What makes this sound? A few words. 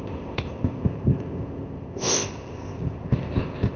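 room noise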